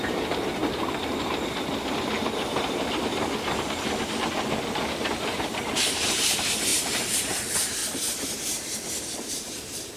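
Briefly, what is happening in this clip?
Narrow-gauge steam train passing.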